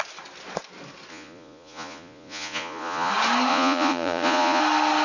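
A handheld electric heat gun is switched on a little over two and a half seconds in. Its motor whine rises in pitch and settles to a steady tone under a rush of blown air. Before that there are a few light knocks and clicks of handling.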